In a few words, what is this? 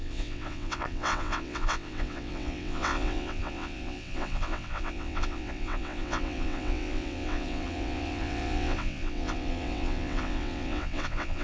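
dirt bike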